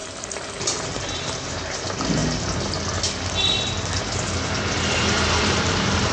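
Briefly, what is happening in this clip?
Rice and water boiling in an aluminium pressure cooker on high flame.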